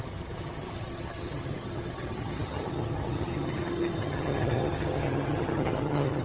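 Monorider ride-on monorail cart running along its rail: a steady rumble that grows gradually louder, with a steady high whine over it.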